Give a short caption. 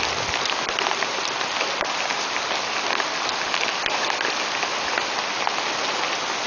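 Light rain falling on puddles and wet grass: a steady patter with many sharp individual drops. Sneakers step through the shallow puddles.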